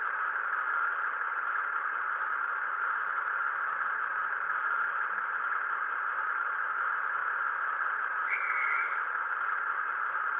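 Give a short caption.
Sound decoder in a Hornby Class 153 Sprinter model playing a recorded diesel railcar engine through its small, thin-sounding speaker. The engine runs steadily.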